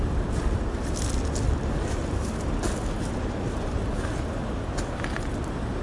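Footsteps on a pebble beach: scattered crunches and clicks of stones shifting underfoot, over a steady low rumble.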